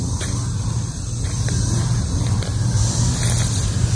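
A steady low rumble with a few faint, soft taps.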